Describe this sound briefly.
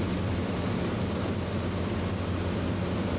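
Cockpit noise of a Grumman AA-5A Cheetah light aircraft in cruise: its four-cylinder Lycoming O-320 piston engine and propeller droning steadily, with a strong low hum.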